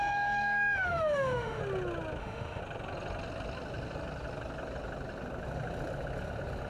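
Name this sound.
siren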